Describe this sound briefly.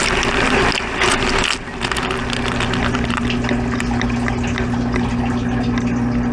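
Dishwasher wash spray pelting the racks and the camera housing, a dense hiss of water full of sharp splashes and drips.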